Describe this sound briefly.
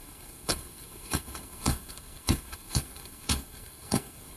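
Disposable flint lighter being flicked.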